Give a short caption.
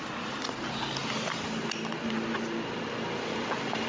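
Die-cast metal toy truck rolling across a laminate floor: a steady low rumble of its small wheels.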